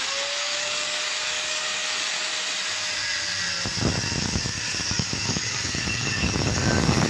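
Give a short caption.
Electric angle grinder with a thin cutting disc spinning up and cutting through a metal pipe in two passes.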